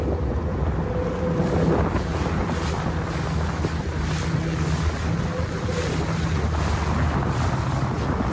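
Jet ski engine running steadily, with wind buffeting the microphone and water sloshing around the hull.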